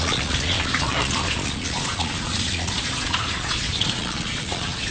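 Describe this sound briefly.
Water running and trickling along a concrete storm-water drain, with many small splashes and clicks scattered through it.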